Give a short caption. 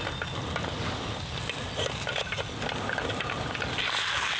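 Eggs and sliced ham sizzling and crackling in a carbon steel skillet on an alcohol stove, with a spatula scraping and stirring through them.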